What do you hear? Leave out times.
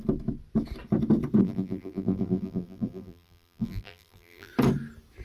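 Red plastic scraper working leftover hot glue off a painted car hood: a run of sharp clicks and scratches.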